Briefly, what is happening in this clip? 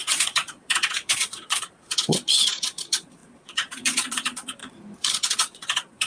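Typing on a computer keyboard.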